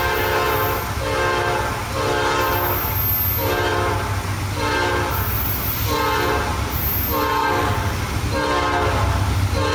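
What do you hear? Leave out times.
Horn of Norfolk Southern GE AC44C6M locomotive No. 4017 playing a hornshow.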